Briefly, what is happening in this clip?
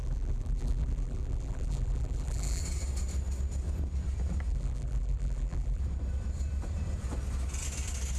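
Freight train's covered hopper and tank cars rolling past close by: a steady low rumble of wheels on rail, with four brief high-pitched squeals spread through the passage.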